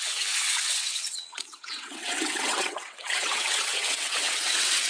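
Water poured from a plastic pot and splashing into a tub of cabbage leaves, a steady gush that breaks off briefly twice as the next potful is scooped.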